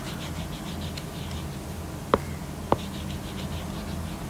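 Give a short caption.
Taps on a tablet's touchscreen.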